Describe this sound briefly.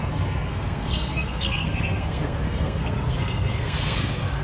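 Outdoor park ambience.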